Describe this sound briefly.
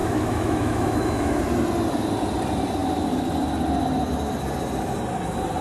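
Malkit 997 combine harvester running in the field: its engine, threshing drum and belt-driven pulleys giving a steady mechanical din with a constant whine.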